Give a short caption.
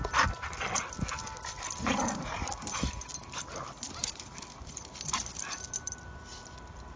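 Two dogs play-wrestling.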